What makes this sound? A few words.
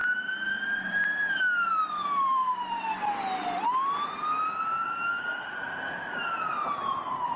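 siren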